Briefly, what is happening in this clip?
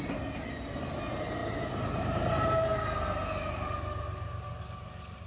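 Double-stack intermodal freight cars rolling past close by: a continuous rumble of steel wheels on rail.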